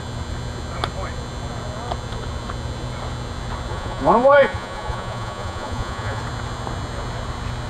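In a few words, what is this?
softball bat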